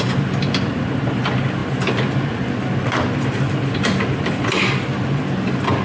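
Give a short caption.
Plastic housing of a smart deadbolt's interior unit being worked into place against a door: a few scattered clicks and knocks.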